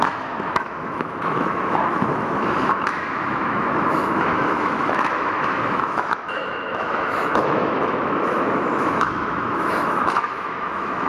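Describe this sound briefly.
Ice hockey play: skate blades scraping and carving on the ice as a steady hiss, with irregular sharp clacks of sticks and puck throughout.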